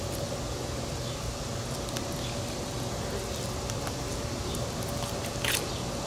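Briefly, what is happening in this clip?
A few brief crackles and clicks from bullfrog legs being skinned by hand, the skin stripped off the meat, over a low steady background hum.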